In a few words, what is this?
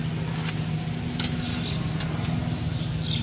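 engine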